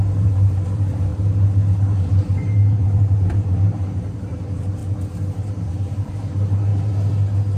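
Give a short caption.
Aluminium moka pot being handled and set down on a gas stove: a series of sharp metal clinks and knocks, with a short scraping stretch among them, over a steady low hum.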